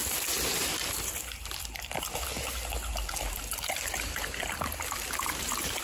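Footsteps on a forest trail, faint and irregular, with leaves and twigs crackling and rustling underfoot.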